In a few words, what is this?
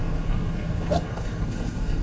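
kitchen utensils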